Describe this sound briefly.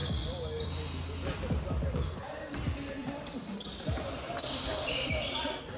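A basketball bouncing and sneakers squeaking on a hardwood gym floor during a fast pickup game, with players' voices calling out.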